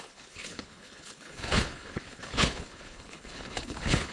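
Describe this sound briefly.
Footsteps and rustling through forest undergrowth and leaf litter.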